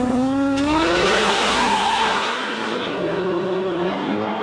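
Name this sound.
truck engine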